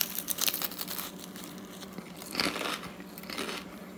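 Crunchy bite into a crisp deep-fried spring roll: a burst of crackling in the first second or so, followed by quieter chewing.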